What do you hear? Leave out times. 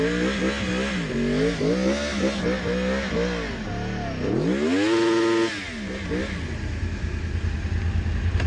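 Sport motorcycle engine revving up and down repeatedly as it accelerates and shifts.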